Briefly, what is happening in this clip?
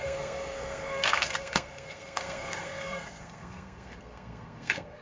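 AL-KO KHS 5204 electric hydraulic log splitter pressing a birch log onto its wedge. Over the motor's hum.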